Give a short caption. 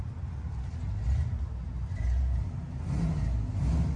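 Loud, low rumble of classic pickup-truck engines idling and pulling away, swelling and easing as they move off.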